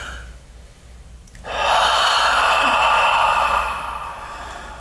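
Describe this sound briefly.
Deep, audible breaths drawn and let out slowly, one after another with pauses between.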